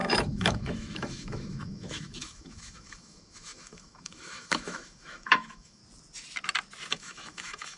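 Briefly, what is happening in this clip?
Hand tools and steel winch cable clinking and knocking: locking pliers, tongue-and-groove pliers and clamps handled against the wire rope on the winch drum, in irregular sharp clicks with some scraping.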